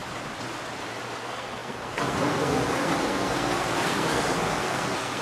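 Sea water rushing and splashing past a catamaran's hulls as it sails, a steady wash of noise that jumps louder about one and a half seconds in.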